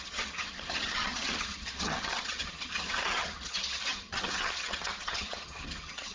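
Aluminium foil parcel being crinkled and pulled open by hand: an irregular crackling rustle.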